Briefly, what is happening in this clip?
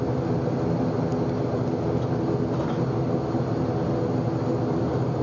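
Turboprop airliner's engine and propeller droning steadily, heard inside the cabin beside the engine while the aircraft is on the ground.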